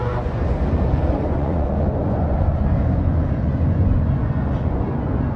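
Heavy diesel lorry engines running in slow-moving traffic, a steady low rumble close by. A short horn blast sounds right at the start.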